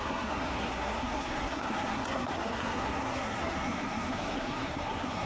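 2020 Chevy Silverado 3500HD engine idling steadily, heard from inside the cab. A brief click comes about two seconds in.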